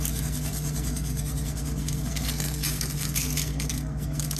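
Shaker jar of dried seasoning being shaken over a salad: soft scratchy rattles of the granules, several in quick succession in the second half, over a steady low hum.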